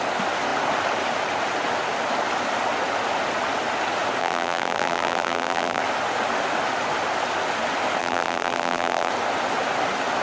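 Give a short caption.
Shallow rocky stream running over stones, a steady rush of water.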